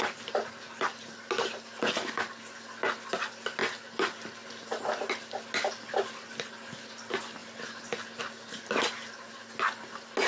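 Slotted spatula knocking and scraping against a nonstick frying pan while tossing chicken and vegetables, making irregular sharp clicks about twice a second.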